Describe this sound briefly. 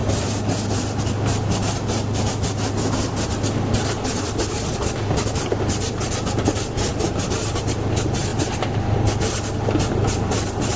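Dried-apricot sorting machine running.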